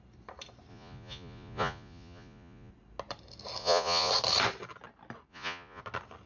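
Plastic toy food handled on a plastic cutting board: a few light clicks, then a rasping velcro rip lasting about a second, about three and a half seconds in, as a toy knife cuts the velcro-joined toy corn cob in two, followed by several small plastic clicks and taps.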